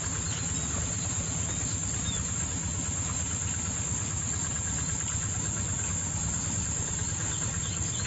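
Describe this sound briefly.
Steady high-pitched drone of insects, unbroken throughout.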